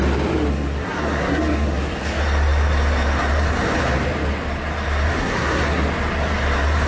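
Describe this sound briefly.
Scania S 580's 16-litre V8 diesel running just after start-up, heard from inside the cab. The revs rise and fall a few times as the throttle is blipped.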